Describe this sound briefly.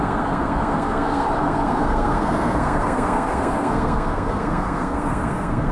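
Toyota Yaris driving on the road: steady tyre, road and engine noise picked up by a microphone outside the car on the rear hatch.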